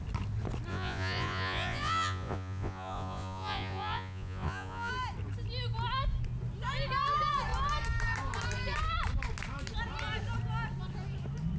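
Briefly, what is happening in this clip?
High-pitched voices shouting and calling across a soccer field, too distant for words to be made out, over a steady low rumble, with a few sharp knocks in between.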